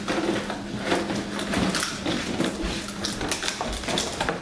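Empty plastic bottles crinkling and clattering against each other as puppies climb through and chew on them in a plastic tub, in a quick, irregular run of small crackles and knocks.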